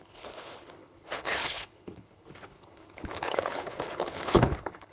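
Cardboard box being opened, its packaging rustling and tearing in short noisy bursts, with a soft thump near the end.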